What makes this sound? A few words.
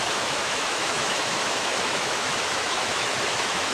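river water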